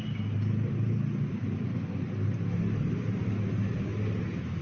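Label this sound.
glassware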